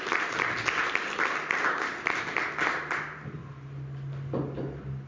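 Audience applauding, dense clapping that dies away about three seconds in, leaving a faint low steady hum.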